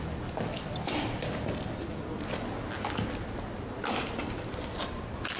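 A few faint, scattered knocks and clicks over quiet room tone. The sharpest come about a second in and about four seconds in.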